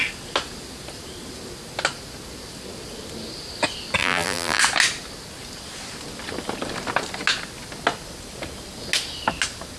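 Irregular sharp clicks and knocks of bamboo poles and rope being handled on a bamboo raft, the loudest a close pair about five seconds in, over a faint steady high tone.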